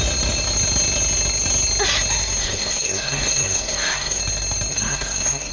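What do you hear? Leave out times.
Alarm clock ringing without pause, its bell tones held steady.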